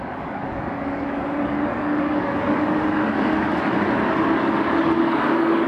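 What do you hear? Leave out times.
EU07 electric locomotive and its passenger coaches running past.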